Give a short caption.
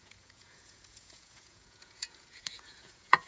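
Small kindling fire in a salvaged outdoor stove crackling with scattered pops as it struggles to catch.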